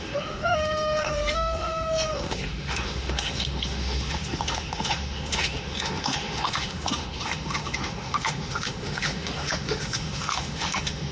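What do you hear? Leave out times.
A pot-bellied pig chewing a small hard morsel, with irregular sharp crunches and clicks.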